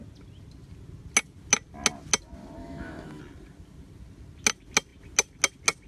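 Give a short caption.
Hatchet blade chopping into a PVC pipe.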